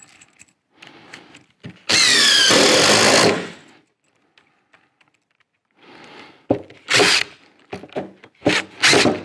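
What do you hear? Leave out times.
Yellow cordless drill driving screws into a wooden window buck: two short runs.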